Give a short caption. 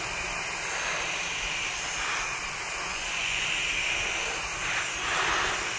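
Hand-held garden hose shower nozzle spraying water onto leafy shrubs: a steady hiss of spray falling on the leaves.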